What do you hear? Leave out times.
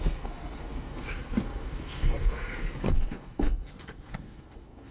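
Passengers climbing into the back seat of a car: doors, seats and bags give a series of bumps and knocks.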